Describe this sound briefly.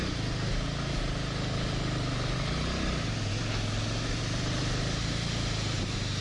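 Motorcycle engine running as the bike rides a rough gravel track.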